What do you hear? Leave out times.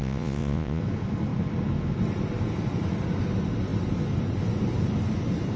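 Steady din of flour mill plant machinery running: a loud, even low rumble.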